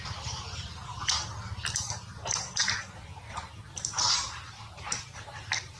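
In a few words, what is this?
clicks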